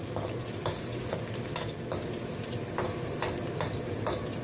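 Chopped onion and garlic sizzling in hot oil in a stainless steel wok while being stirred. A spatula scrapes and taps against the metal about twice a second, over a steady sizzle.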